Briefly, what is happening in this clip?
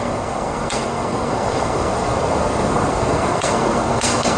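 Steady outdoor background hiss with several short, sharp cracks.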